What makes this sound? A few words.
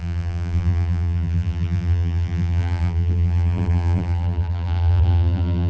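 car engine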